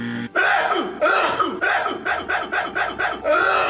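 A man's exaggerated mock crying: a drawn-out wail breaking into rapid rhythmic sobs, about five a second, then another long wail near the end.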